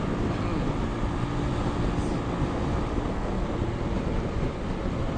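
Motorcycle engine running at a steady road speed, with steady wind rumble on the microphone.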